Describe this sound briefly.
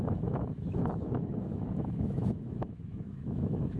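Safari vehicle engines running, a low steady rumble.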